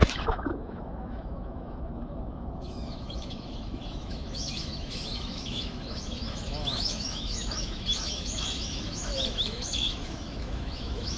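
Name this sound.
stream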